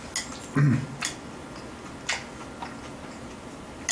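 Metal chopsticks clicking and tapping against a plate and a cup while someone eats, with about half a dozen separate sharp taps, one of them near the end. The loudest sound is a short, low mouth sound about a second in.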